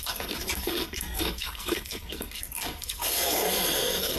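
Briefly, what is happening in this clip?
Close-up eating sounds: crunching bites and chewing of raw cucumber, with many small crisp crunches throughout and two louder rustling bursts along the way.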